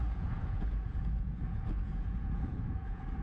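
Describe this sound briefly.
Wind rushing over a handlebar-mounted action camera's microphone, with tyre and road noise, as a road bike on Roval Rapide CLX64 deep-section carbon wheels rolls along at speed.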